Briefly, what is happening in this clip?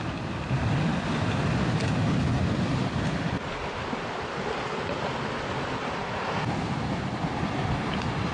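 Sea surf washing against a rocky shore in slow swells, with a few sharp clicks and knocks now and then.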